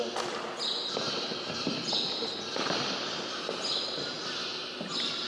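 A few footsteps and knocks on a gymnasium floor, over low, indistinct murmuring of people in a large hall.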